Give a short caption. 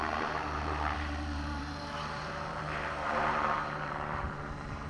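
Electric Align T-Rex 600 RC helicopter in flight.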